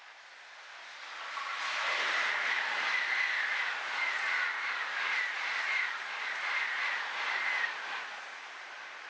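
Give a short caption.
Shinkansen 300 series train passing at speed.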